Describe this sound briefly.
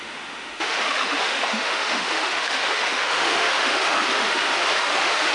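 Creek water running in a steady rush.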